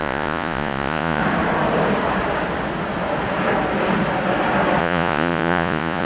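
Engine noise from a Virgin Australia Boeing 737 jet airliner passing low on landing approach with its gear down. The roar swells as the plane comes overhead, then eases slightly near the end.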